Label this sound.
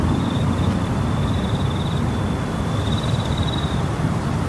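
insects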